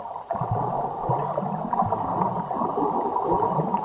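Underwater ambience picked up by an action camera resting on the reef floor: a steady, muffled wash of water noise, a little louder from about half a second in.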